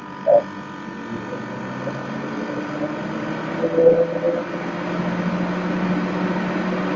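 Small Gre swimming-pool heat pump starting up: its compressor and fan hum steadily and gradually grow louder. Two short thumps come about a second apart at the start.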